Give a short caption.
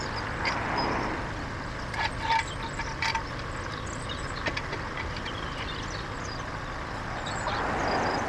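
A vehicle engine running steadily.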